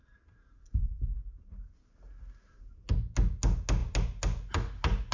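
Claw hammer tapping a glued wooden spline into the corner joint of a clamped door frame: a quick, even run of sharp knocks, about four or five a second, starting a little past halfway.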